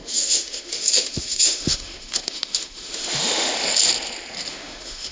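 Small beach pebbles clicking and shifting in quick, irregular ticks, mixed with the rustle of a hand rubbing a wet dog's fur.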